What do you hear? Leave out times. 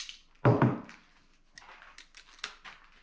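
Irregular metal knocks, clunks and scraping as a truck transfer case is pried and worked apart by hand.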